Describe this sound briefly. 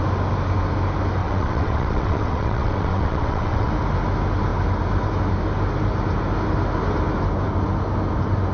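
Steady engine drone and tyre noise of a vehicle cruising on a highway, heard from inside the vehicle, with a strong constant low hum.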